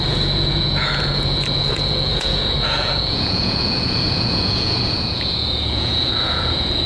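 Crickets chirping in a steady, high-pitched drone over a low, steady hum. Two sharp clicks come a little past one and a half seconds in, the second one the loudest sound here.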